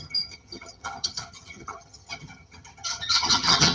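Cockatiels in a nest box with a five-day-old chick: a few short, thin, high chirps at the start, scattered scratchy sounds, then a louder scratchy burst about three seconds in.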